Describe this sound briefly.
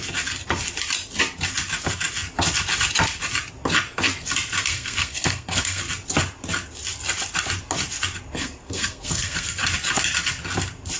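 Wooden pestle (ulekan) crushing and grinding shallots, garlic and peppercorns on an earthenware cobek mortar, wood on clay.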